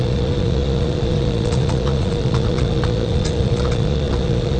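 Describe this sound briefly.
Steady drone of a powder-coating booth's exhaust fan, with a held hum.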